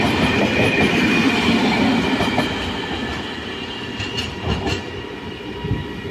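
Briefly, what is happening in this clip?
Freight train of Sgns container flat wagons rolling past, with wheel rumble, clicking over rail joints and a steady wheel whine.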